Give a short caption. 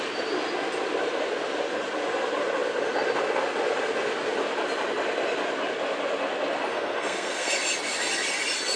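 Covered hopper cars of a long freight train rolling past, a steady rumble of steel wheels on rail.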